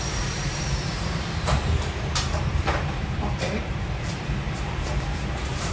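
Scattered light knocks and clicks of an aluminium stepladder being climbed and handled, over a steady low rumble. A faint high whine fades out about half a second in.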